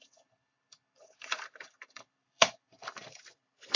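Fiskars sliding paper trimmer cutting card stock: short scrapes as the blade carriage is pushed along and stopped, one sharp click a little past halfway, then paper rustling as the cut sheet is lifted off the trimmer.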